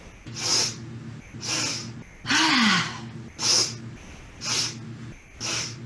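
A woman's breath-of-joy breathing: short, sharp sniffs in through the nose about once a second, three in a row, then a louder exhale voiced as a falling sigh about two and a half seconds in, then three more sniffs.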